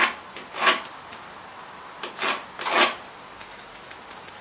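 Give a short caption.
Pencil strokes scratching across a pine board, eight short strokes that come mostly in quick pairs.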